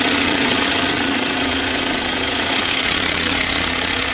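A handheld power tool's motor runs steadily, spinning out a suspension bolt, and cuts off abruptly near the end.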